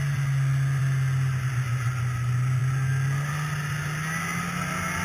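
Two-stroke Polaris snowmobile engine running at a steady cruise while riding a trail, with a continuous hiss of wind and track noise; the engine pitch rises a little about three seconds in.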